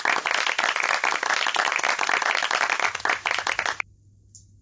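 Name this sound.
applause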